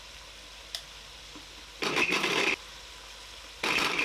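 Small electric countertop blender with a glass grinder jar pulsed in two short bursts, the first about two seconds in and lasting under a second, the second near the end, over a steady hiss, with a single click about a second in.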